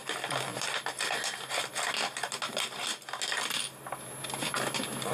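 A paper tool-kit pouch being handled and crinkled: a quick run of sharp clicks and crackles for about three seconds, then softer rustling after a short lull.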